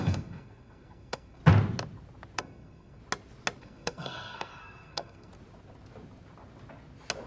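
Heavy thud of a person dropping onto a wooden stage floor about one and a half seconds in, after a couple of duller footfalls. Scattered sharp clicks follow.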